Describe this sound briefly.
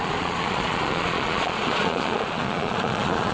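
A four-wheel drive's engine running as it drives through a shallow river crossing, with its tyres pushing and splashing through the water.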